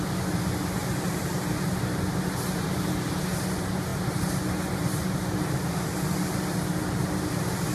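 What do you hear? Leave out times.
Automotive paint spray gun hissing steadily as colour coat is applied, over a constant low hum.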